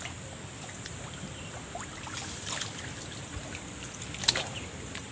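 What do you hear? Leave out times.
Water sloshing and trickling around a person wading chest-deep.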